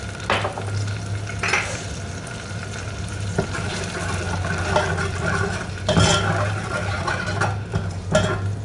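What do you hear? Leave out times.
Chili paste sizzling as it is sautéed in oil in a pan, with a spatula stirring it and knocking against the pan a few times.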